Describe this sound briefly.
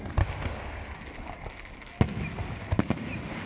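Aerial firework shells bursting overhead.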